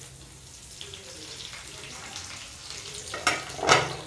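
Curry leaves and dried red chillies sizzling in hot oil in a steel kadhai for a tadka (tempering). The hiss builds slowly, with a couple of sharp crackles about three and a half seconds in.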